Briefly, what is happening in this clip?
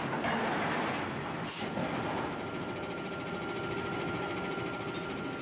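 Forge-shop noise: machinery running steadily.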